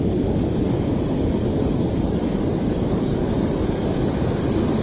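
Steady rush of breaking ocean surf washing up the beach, with wind on the microphone.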